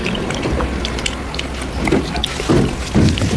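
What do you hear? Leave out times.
Eating by hand from a metal plate: scattered small clicks and scrapes of fingers picking fish off its bones, with chewing.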